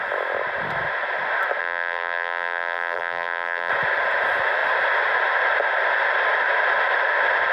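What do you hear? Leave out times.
Railroad scanner radio hissing with static between transmissions: a steady rushing noise that slowly grows louder, with no voice on the channel.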